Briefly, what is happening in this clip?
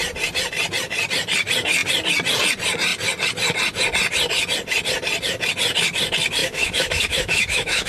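Hand file scraping in quick back-and-forth strokes across the edge of a hand-forged iron axe head, filing it sharp. A few sharp knocks come first.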